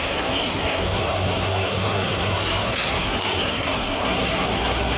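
Open-air food stall background: a steady low hum under a general din, with a few short, sharp clinks about three seconds in and again near the end, the last one the loudest.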